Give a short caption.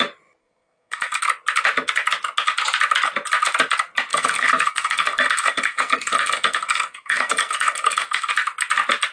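Geek GK64 mechanical keyboard with clicky, tactile Gateron Blue switches being typed on. First come separate short clusters of keystrokes with silent pauses between them.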